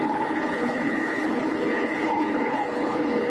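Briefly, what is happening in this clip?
Rod drawn across an upright metal bar, amplified.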